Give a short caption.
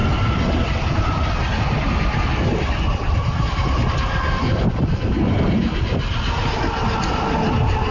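Wind buffeting and rushing over the microphone of a camera on an e-bike riding at speed, mixed with passing road traffic, and a few faint whines that slowly fall in pitch.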